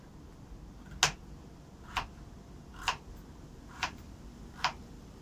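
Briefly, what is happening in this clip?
Kitchen knife cutting a peeled potato into cubes on a wooden cutting board.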